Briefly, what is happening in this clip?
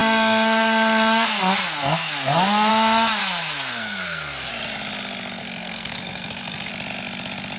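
Two-stroke chainsaw cutting tree branches. It revs to full throttle in four long bursts, each ending with a few quick throttle blips before falling back to idle.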